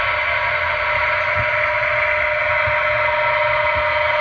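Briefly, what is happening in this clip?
H0 model train running on the layout.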